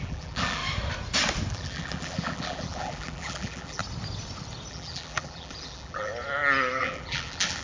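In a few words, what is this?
calf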